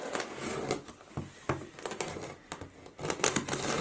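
Pocket knife slitting the packing tape along the seam of a cardboard box, the tape crackling and tearing in two long strokes, about a second each, with short clicks and scrapes of the blade and cardboard between them.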